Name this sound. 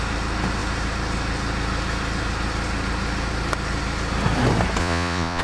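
car engine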